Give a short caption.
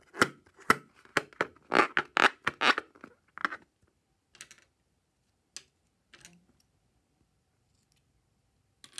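Fingers handling a liquid-filled latex balloon.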